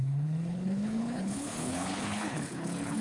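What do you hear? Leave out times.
Lexus IS F's 5.0-litre V8 accelerating hard away.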